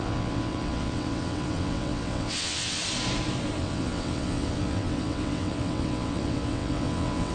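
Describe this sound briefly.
UMMAK CNC plasma cutting table at work.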